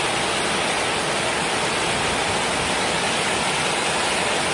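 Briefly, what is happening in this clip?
Heavy tropical downpour: a loud, steady rush of rain.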